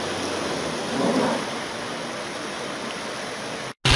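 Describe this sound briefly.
Floodwater rushing and splashing through a street, a steady noisy rush.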